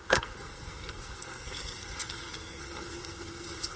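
Gasoline poured from a plastic gas can into a chainsaw's fuel tank: a sharp click about a third of a second in, then a faint steady trickle, with a faint low tone joining about halfway through.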